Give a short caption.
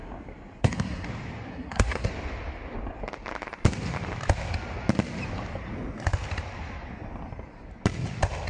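Aerial fireworks display.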